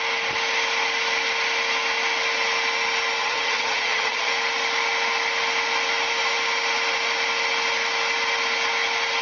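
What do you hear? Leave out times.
Hot air gun blowing steadily with a constant motor hum, heating small capacitors on a circuit board.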